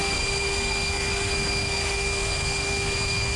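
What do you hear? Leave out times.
Jet aircraft cockpit noise heard through the crew intercom: a steady rushing roar of air and engine with a constant low hum and two high, unchanging whines.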